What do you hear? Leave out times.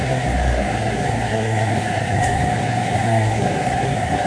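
Steady machine hum running without change.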